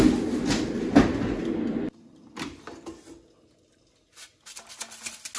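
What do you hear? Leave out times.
Kitchen handling sounds.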